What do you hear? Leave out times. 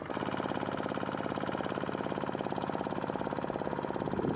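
Kubota ZT155 two-wheel walking tractor's single-cylinder diesel engine chugging under load as its cage wheels work through a muddy paddy field.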